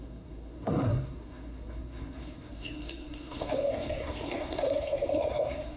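A single knock about half a second in, then water poured from a metal measuring cup into a glass jar, splashing and trickling for about three seconds.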